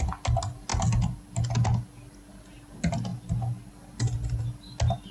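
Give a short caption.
Typing on a computer keyboard: short runs of keystrokes in bursts, with brief pauses between them.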